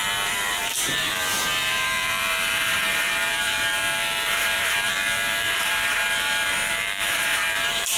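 Cordless hair clipper buzzing steadily as it cuts hair over a comb on the side of the head. Two short, sharp clicks stand out, about half a second in and near the end.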